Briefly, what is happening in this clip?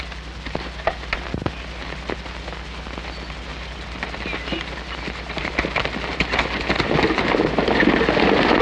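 Hoofbeats of a group of horses galloping on dirt.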